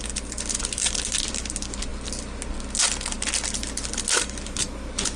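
Foil wrapper of a 2020 Panini Score football card pack crinkling and being torn open, with two louder crackles past the middle.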